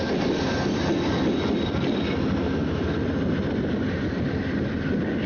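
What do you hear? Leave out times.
Amtrak GE P42DC Genesis diesel locomotive and its passenger train passing close by: a steady loud rumble with wheels clicking over the rail joints.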